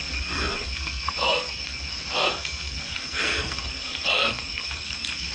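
Soft movement sounds from a person clambering through a cramped wooden doorway onto a dirt floor, coming about once a second, over a steady high-pitched whine and a low rumble.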